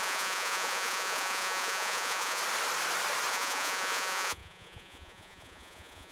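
Shallow mountain stream rushing over rocks, a steady loud rush of water that cuts off suddenly about four seconds in, leaving a quieter background with a low rumble.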